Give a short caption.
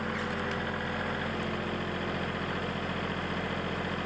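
Compact tractor engine running steadily as the tractor lifts and drags a log chained to its loader bucket, with a few sharp knocks.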